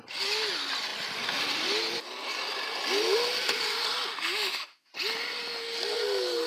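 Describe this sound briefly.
Kyosho Blizzard RC snowcat's two brushed Traxxas Titan 380 electric motors whining as the tracks are driven through deep snow, the pitch rising and falling with the throttle and stopping briefly several times.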